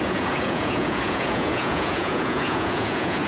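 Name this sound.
freight train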